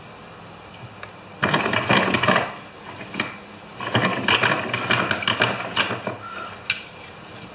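A hand tool clicking and scraping against a small aluminium-and-brass two-stroke carburetor clamped in a vise, in three bursts of rapid metal-on-metal clicks, as a stuck float bowl is forced loose.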